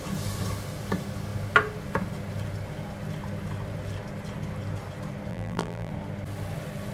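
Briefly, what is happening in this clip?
Wooden spoon stirring a thick yogurt-and-spice masala frying in a pressure cooker, kept moving so the yogurt does not split. There is a low steady sizzle, with a few sharp knocks of the spoon against the pot.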